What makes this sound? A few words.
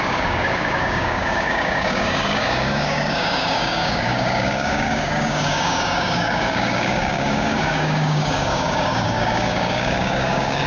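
truck engine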